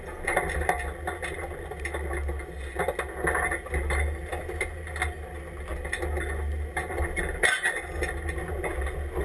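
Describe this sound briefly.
Lifted off-road truck crawling slowly over sand and rock, heard from a camera mounted on its side: a steady low engine and drivetrain rumble with frequent rattles and knocks from the body, cage and suspension.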